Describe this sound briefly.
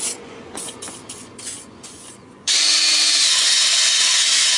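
A power tool spins an abrasive against the cylinder wall of a 5.7 L Hemi engine block, scouring surface rust from the bore.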